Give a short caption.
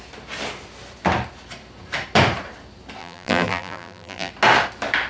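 Hard plastic tool carrying case being laid flat on a wooden table, its latches unsnapped and the lid opened: a series of sharp plastic knocks and clicks.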